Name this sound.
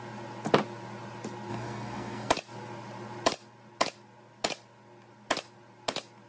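nail gun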